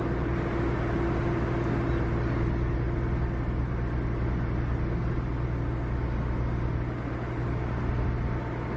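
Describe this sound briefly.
Ro-Ro passenger ferry's diesel engines running with a steady low rumble as the ship pulls away from the quay.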